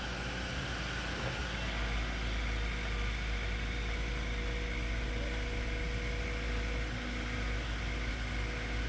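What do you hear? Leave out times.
Excavator diesel engines running under hydraulic load as a mired excavator is worked out of wet clay.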